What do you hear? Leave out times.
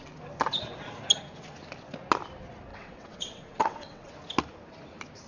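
Pickleball rally on a hard outdoor court.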